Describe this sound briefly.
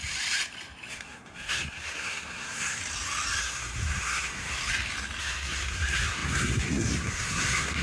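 Electric RC car's motor and gear drive whirring in repeated bursts of throttle, its drift tyres spinning on wet asphalt. Later the bursts cut out in places, as the traction control turns the throttle down when the wheels spin.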